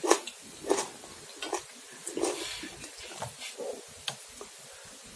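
A person chewing a mouthful of tomato with closed lips: faint, soft wet mouth clicks a little faster than once a second, thinning out near the end.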